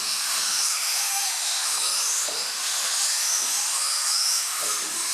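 Several electric radio-controlled off-road cars racing, their motors giving short high whines that rise and fall in pitch as they speed up and slow down, over a steady hiss.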